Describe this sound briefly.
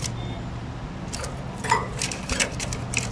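Canaries in a wire cage.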